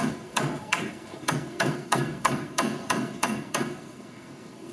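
A fast, even series of sharp knocks, about three a second, that stops about four seconds in.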